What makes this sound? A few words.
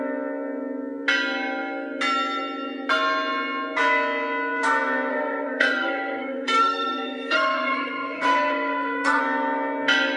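church bell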